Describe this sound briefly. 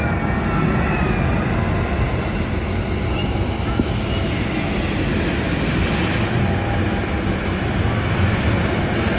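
Steady low rumble of vehicle noise.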